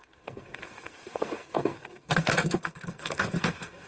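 A quick clattering run of knocks and rattles from handling in an aluminium fishing boat, starting about two seconds in and lasting a second or so.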